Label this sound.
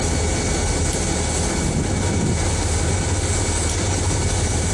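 diesel locomotive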